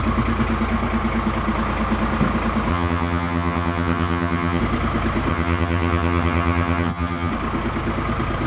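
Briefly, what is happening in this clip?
1959 Bedford army truck's engine running steadily, heard from inside the cab.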